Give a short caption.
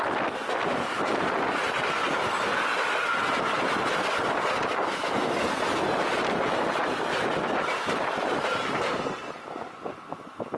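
Freight train of double-deck car-transporter wagons passing close at speed.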